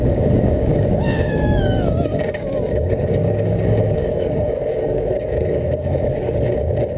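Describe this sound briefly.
Off-road race vehicle's engine running steadily as it drives over a rough dirt track, with a continuous drone and low rumble.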